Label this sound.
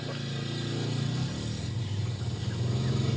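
motorcycle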